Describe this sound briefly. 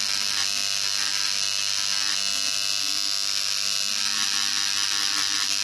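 Handheld electric engraving pen buzzing steadily as its tip engraves into polished black granite, with a bright scratchy hiss from the point on the stone.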